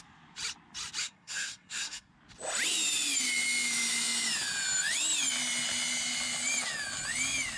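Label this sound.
electric ducted fan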